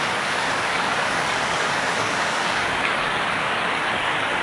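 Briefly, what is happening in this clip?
Heavy rain pouring steadily onto broad leaves and plants, a dense, even patter with no break.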